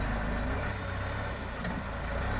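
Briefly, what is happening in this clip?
Backhoe loader's diesel engine running steadily.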